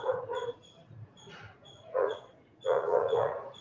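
A dog barking, several short barks spread across a few seconds.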